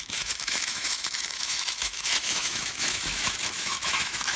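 Tissue paper crinkling and rustling as hands unwrap a small candle tin, with a sharp crackle about two seconds in.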